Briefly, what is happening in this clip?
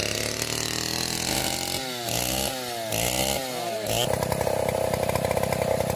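Stihl MS 382 two-stroke chainsaw running at high revs and sawing into a tree trunk.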